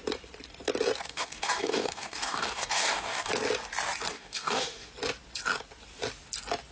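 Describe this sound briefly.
Hard ice being bitten and chewed close to the microphone: dense runs of sharp crunches and crackles, with short pauses between mouthfuls.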